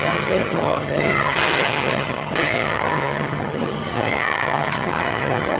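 People talking in an echoing ice rink, with a loud bang about one and a half seconds in and a lighter knock about a second later.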